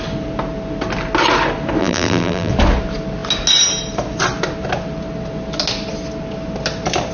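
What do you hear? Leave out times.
Scattered light clicks and knocks of a plate and utensils being handled on a stone kitchen counter.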